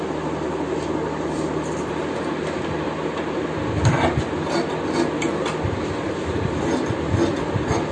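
Large tailoring scissors cutting through layers of folded cloth: irregular snips and blade clicks begin about halfway through, over a steady low background hum.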